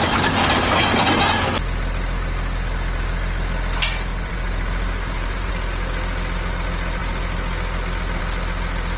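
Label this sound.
tractor engine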